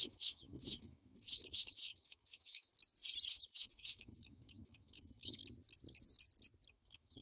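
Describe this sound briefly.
African pipit nestlings giving high, rapid begging calls in quick runs.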